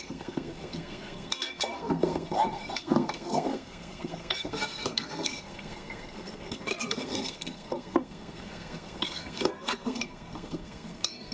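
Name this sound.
spatula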